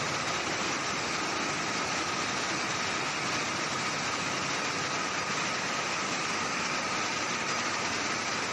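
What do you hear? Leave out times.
Fiberglass mesh warp knitting machines running in production: a steady, dense mechanical noise at an even level, with a thin steady whine through it.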